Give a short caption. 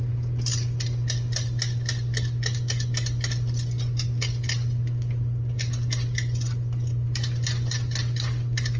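Hand potato peeler scraping along raw potatoes in quick, repeated strokes, with short pauses between runs.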